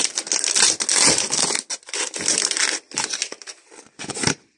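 Paper wrapper of a Match Attax trading-card pack crinkling and tearing as it is opened by hand, in dense irregular crackles that thin out to a few scattered rustles near the end.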